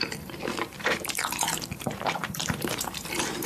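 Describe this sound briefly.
Close-miked wet chewing of a thick, rare beef steak, a steady stream of small smacking clicks.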